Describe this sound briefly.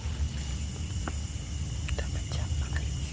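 Night insects trilling steadily at a high pitch, over a low rumble from the handheld camera, with a few faint rustles and clicks.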